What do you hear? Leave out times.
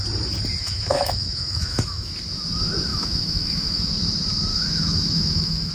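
Steady high-pitched drone of insects.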